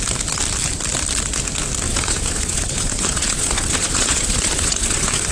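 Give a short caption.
Steady rain falling, heard as an even hiss made of many small drop hits.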